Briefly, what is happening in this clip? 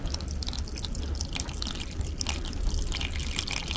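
A thin stream of tap water running and dripping into a bowl of coarsely ground acorns, faint and steady: water being added to leach the tannins out of the acorn meal.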